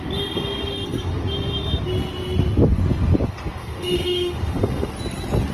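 Street traffic with a vehicle horn honking in several short toots over a steady low rumble. A few sharp knocks about halfway through.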